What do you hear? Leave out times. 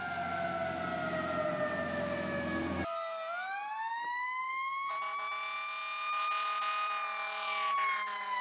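Fire truck sirens wailing, rising and falling in pitch, with blasts of air horn several times.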